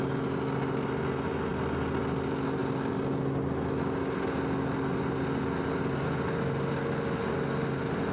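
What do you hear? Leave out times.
Helicopter turbine engine and rotor running, a loud steady drone with several held tones.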